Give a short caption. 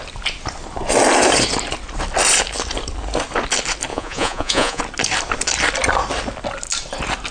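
A person slurping and chewing rice noodles close to a clip-on microphone.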